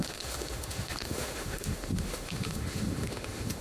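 Footsteps crunching through dry leaf litter and brush on a forest floor at a quick pace, with scattered twig snaps and crackles. A heavier thump comes right at the start.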